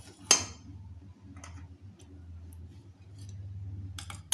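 Light metal clinks of a wire whisk and small steel bowl against a steel mixing bowl of dry gram flour. One sharp ringing clink comes about half a second in, a few faint ticks follow, and a couple more sharp clinks come near the end as the chilli powder bowl is tipped in. A low steady hum runs underneath.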